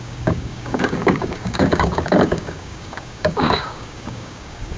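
A run of irregular clicks, knocks and rattles from a landing net and fishing gear being handled against a fishing kayak, thickest around the middle, then it eases off.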